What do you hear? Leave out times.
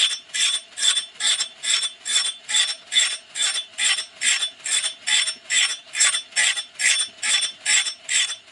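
Woodland Mills RS30 Pro sawmill blade sharpener grinding a band blade tooth by tooth.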